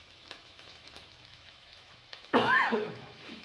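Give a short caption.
Beef and a tomato-onion-chile salsa sizzling steadily in pans on a stove, with a few light clicks.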